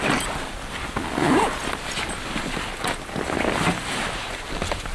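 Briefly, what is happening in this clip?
Camping gear being handled and unpacked, with footsteps.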